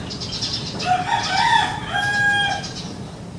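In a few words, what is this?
rooster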